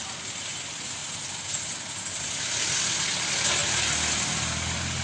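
A motor vehicle engine running nearby, its low hum growing louder in the second half, with a hiss swelling and fading around the middle.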